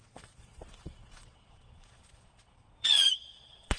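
Whistling bottle rocket with report: faint fuse crackle, then about three seconds in a brief, loud wavering whistle as it launches, and just before the end a single sharp bang as the report goes off.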